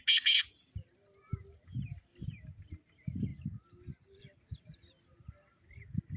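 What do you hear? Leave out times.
Caged black francolin calling.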